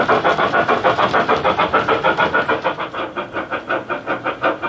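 Model steam locomotive sound from a Loksound 5 decoder playing a GWR Hall-class steam sound file through a megabass speaker: rapid, even exhaust chuffs, about six a second, growing steadily fainter as the train runs away.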